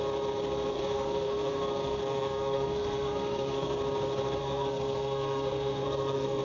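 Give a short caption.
Two Siemens Siwamat washing machines running together, their drum motors giving a steady mechanical hum with several held tones.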